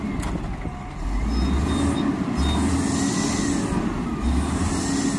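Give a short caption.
Volvo garbage truck's diesel engine revving up and down several times with low thumps.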